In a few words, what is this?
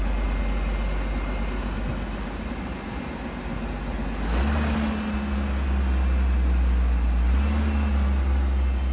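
truck engine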